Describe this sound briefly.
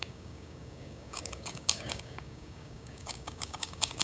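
Small packet of Sea-Monkeys eggs crinkling and rustling as it is handled to shake the last eggs into the tank.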